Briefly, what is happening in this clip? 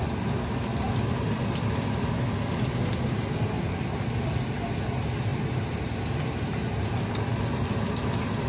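Spring rolls deep-frying in a pot of hot oil: steady sizzling and bubbling, with scattered tiny crackles and pops.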